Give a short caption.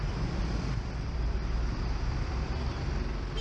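Motorbike riding through traffic: its engine running under steady wind noise on the microphone, with the sound of surrounding road traffic.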